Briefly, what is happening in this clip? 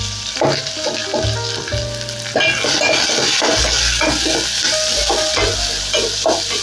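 Sliced red onions sizzling in hot cooking oil in an aluminium pot. A wooden spoon stirs them, scraping and knocking against the pot again and again.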